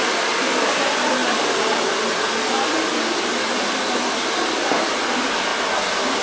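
Hand-held hair dryer running, a steady airy whoosh, with faint background chatter underneath.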